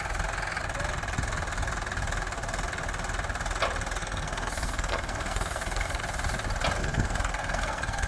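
Mahindra tractors' diesel engines running steadily at low revs.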